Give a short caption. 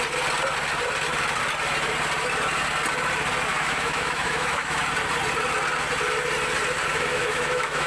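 A small engine running steadily at a constant speed, a continuous mechanical drone with no change in pace.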